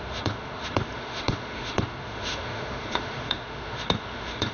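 Dead blow hammer striking a Techo Bloc Westmount concrete border paver in a row of sharp knocks, about two a second, the later ones a little lighter. The paver is being beaten down into a setting bed deliberately built up higher than needed along the border.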